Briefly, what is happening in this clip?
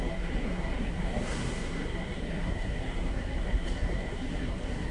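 Interior ride noise of a Stockholm metro train slowing as it pulls into a station: a steady rumble with a faint whine that slowly falls in pitch.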